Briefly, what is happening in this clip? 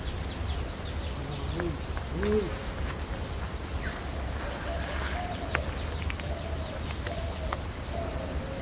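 Outdoor ambience of scattered bird chirps and calls over a steady low rumble.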